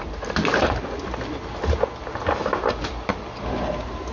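Scattered small clicks and light taps of small parts and tools being handled on a desk, including metal screws being moved about.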